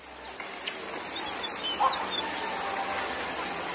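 Backyard ambience fading in: a steady high hiss, with small birds chirping and a chicken's brief cluck about two seconds in.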